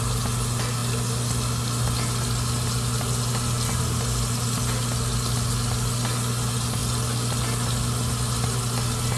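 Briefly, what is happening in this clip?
Bathroom tap left running: a steady, unbroken rush of water with a low hum beneath it.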